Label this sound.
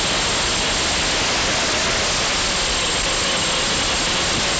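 radio static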